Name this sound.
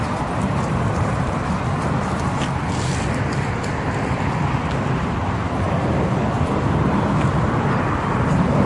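ambience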